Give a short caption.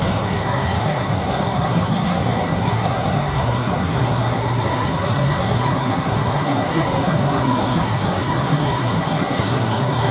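Steady low rumble of trains in a rail yard.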